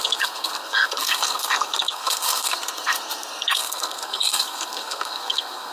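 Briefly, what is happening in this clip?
Small birds (European greenfinch and great tits) at a shallow plastic tub of water: irregular taps, pecks and splashes as they drink and bathe, with a few short high chirps.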